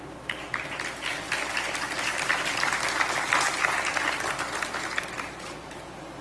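Audience applauding, faint and scattered, starting about half a second in, swelling in the middle and dying away near the end.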